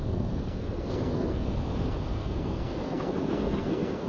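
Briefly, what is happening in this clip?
Ocean surf washing up the beach, mixed with wind buffeting the microphone: a steady, loud rumbling noise.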